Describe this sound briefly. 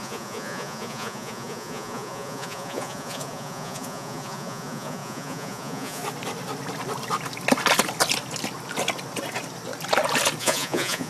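Bernese Mountain Dog panting while wading in shallow water.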